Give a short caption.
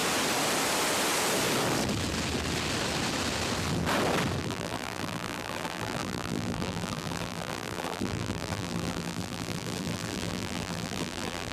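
Skydiving freefall: rushing wind buffeting a helmet-mounted camera's microphone, a loud steady roar of noise.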